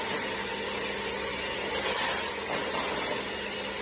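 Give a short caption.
Handheld laser welder running a seam weld on sheet steel: a steady hum and hiss from the welding machine, with a few brief sharper crackles along the way.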